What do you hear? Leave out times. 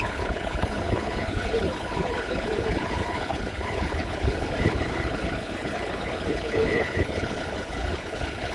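Clark forklift engines running at low speed.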